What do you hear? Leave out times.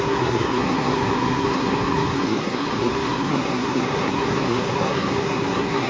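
Freshly overhauled Caterpillar 3412 V12 diesel engine running steadily with its radiator fan turning.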